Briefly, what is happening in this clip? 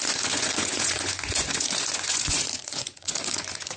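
Plastic snack packet crinkling and crackling as it is handled and torn open.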